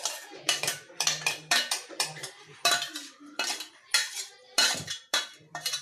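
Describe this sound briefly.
A metal spoon scraping and knocking against a stainless steel mixer-grinder jar and steel bowl while ground green paste is cleared out of the jar.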